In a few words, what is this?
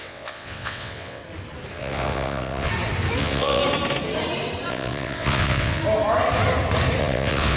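basketball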